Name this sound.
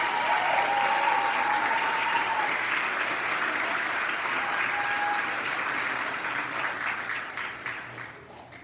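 applause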